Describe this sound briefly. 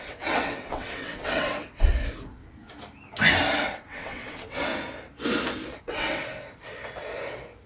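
A man breathing hard and gasping, winded from heavy sets of burpees and kettlebell thrusters. Irregular breaths throughout, with a few louder gasps later on.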